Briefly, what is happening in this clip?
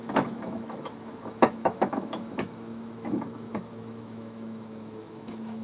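Light metallic clicks and knocks, about a dozen scattered through the first two-thirds, as a toy-car gearbox differential with its steel ring gear is handled in a bench vise and worked with a hex key. A faint steady hum runs underneath.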